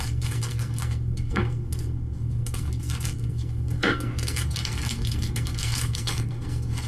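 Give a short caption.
Plastic crinkling and rustling as trading cards in plastic sleeves and foil card packs are handled and sorted, with scattered short clicks.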